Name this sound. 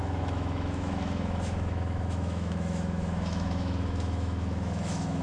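chainsaw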